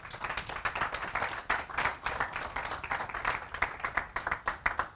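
Small audience applauding, a steady patter of many hands clapping.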